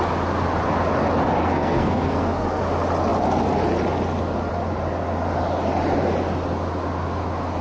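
Road traffic going by on a busy street: cars passing close, their tyre and engine noise swelling and fading a few times.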